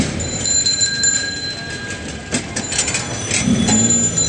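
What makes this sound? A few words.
ambience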